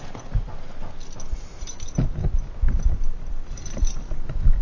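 A bunch of keys jingling in two or three short bursts at a caravan door's lock, with a few soft low thumps.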